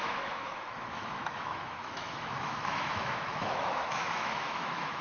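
Ice hockey game sound in a rink: a steady wash of crowd and play noise, with a few faint knocks of sticks or puck.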